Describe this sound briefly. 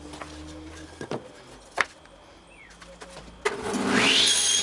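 A few light knocks.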